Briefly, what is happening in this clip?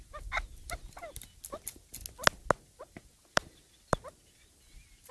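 Caged chukar partridges giving many short, quick clucking call notes, with sharp clicks scattered through.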